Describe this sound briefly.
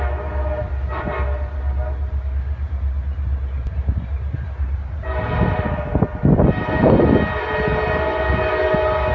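CSX SD40-2 diesel locomotive's air horn sounding for a grade crossing.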